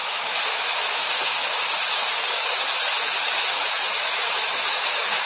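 Small waterfall pouring steadily into a rock pool: an even, unbroken rush of falling and splashing water.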